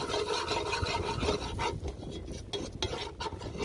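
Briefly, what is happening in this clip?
A metal spoon scraping and stirring round a black pot, working curry powder in hot, sizzling oil, with quick repeated strokes against the pot.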